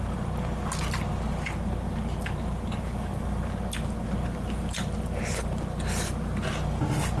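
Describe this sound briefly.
Close-up mouth sounds of people eating.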